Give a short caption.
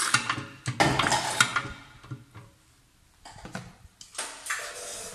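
Stainless-steel piston filling machine being worked by hand, its metal parts clacking and rattling in several bursts as filling is dispensed into a cup, with short quiet gaps between strokes.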